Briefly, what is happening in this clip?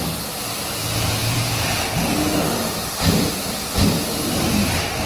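Hot water extraction carpet wand working on carpet: a steady hiss of suction and water spray through the floor tool, with irregular low bumps as the wand is pushed and pulled across the pile.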